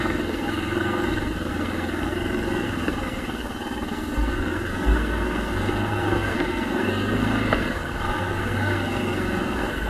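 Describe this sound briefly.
1996 Yamaha Kodiak ATV's single-cylinder four-stroke engine running steadily as the machine rides along.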